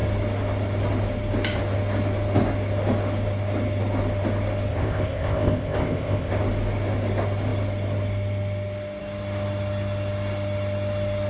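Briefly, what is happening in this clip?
Primus RS16 commercial front-load washing machine running.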